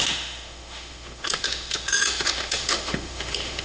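A Motion Pro chain breaker tool being worked with wrenches to press a rivet out of a motorcycle drive chain. Two sharp metal clicks come right at the start, then after a short pause a run of irregular light metallic clicks and ticks.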